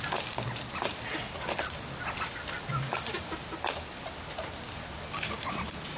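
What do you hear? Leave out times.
Hens clucking quietly.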